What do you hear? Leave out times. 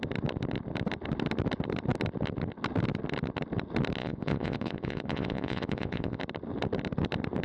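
DF velomobile rolling along a road at about 36 km/h: steady tyre and road noise with wind on the microphone, and a constant run of rattles and knocks carried through the camera mount on its shell.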